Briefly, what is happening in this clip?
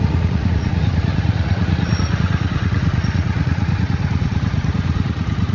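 A road vehicle's engine idling steadily with a low rumble.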